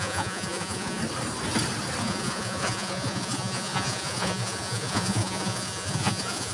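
Small amusement-ride train rolling along its track: a steady low rumble with a faint click about once a second.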